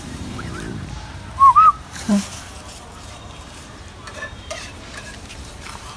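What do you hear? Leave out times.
Whistled chirps.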